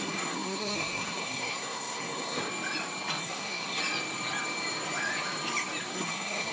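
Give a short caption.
Steady whirring machine-shop machinery with several high, steady whining tones, broken by three abrupt cuts.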